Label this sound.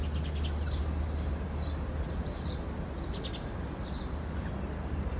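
sparrow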